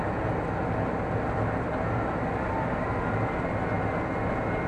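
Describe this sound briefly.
Massey Ferguson 6150 tractor's diesel engine running steadily under load, driving a Welger AP53 small square baler off the PTO while it picks up and bales hay.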